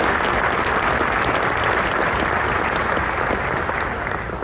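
Large audience applauding, many hands clapping at once; the clapping dies away near the end.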